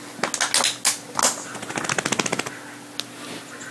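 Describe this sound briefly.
A small plastic water bottle being handled by a baby.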